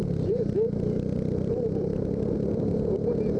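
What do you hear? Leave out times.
Yamaha Factor 150 single-cylinder four-stroke motorcycle engine running while the bike is ridden.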